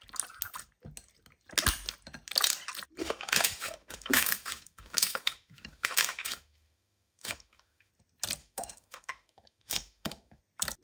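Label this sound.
slime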